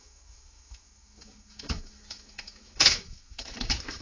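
Handling noise from a handheld camera: scattered light clicks and taps, then a louder rustle about three seconds in and a shorter one near the end.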